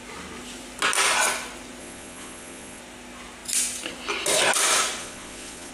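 Cotton fabric handled and shifted on a sewing table, rustling in two short bursts, about a second in and again past the middle, with one sharp click between them, over a faint steady hum.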